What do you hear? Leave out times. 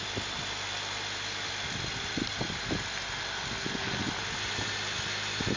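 Honda Element's engine idling as the car creeps slowly in reverse, a steady low hum, with scattered small crackles from the tyres rolling over icy pavement.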